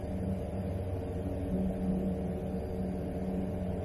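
Ikarus C42 C ultralight's 100 hp Rotax flat-four engine and propeller running steadily in flight, heard inside the cabin as an even drone.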